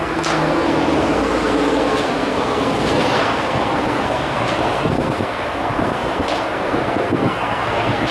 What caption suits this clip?
Soundscapes > Urban
City Walk
Old recording, made probably with phone, during one of my 2015's walks around Gdynia.
cars, city, people, street, traffic, walk